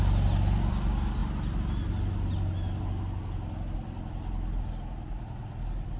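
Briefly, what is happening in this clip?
Street traffic: a motor vehicle passes close by.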